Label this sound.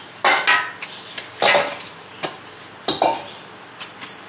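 kitchen tray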